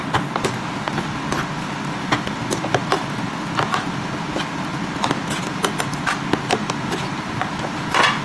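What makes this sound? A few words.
food container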